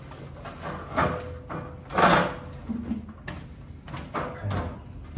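Handling noises: a cloth rustling in a few swishes, the loudest about one and a half seconds in, and knocks from someone climbing an aluminium step ladder, with a sharp thump near the end.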